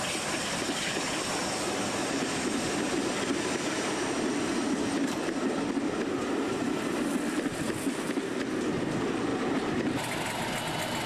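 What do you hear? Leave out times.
Heritage British diesel locomotives and their train running along the line.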